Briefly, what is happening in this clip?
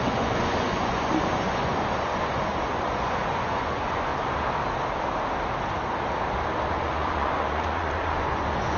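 GBRF freight train's hopper wagons rolling away into the distance.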